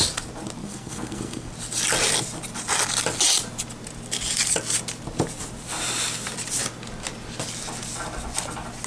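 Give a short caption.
Razor plane shaving a balsa glider wing to taper and bevel it: repeated strokes of soft, hissing scraping as the blade peels off curled shavings, broken by scattered sharp clicks and knocks.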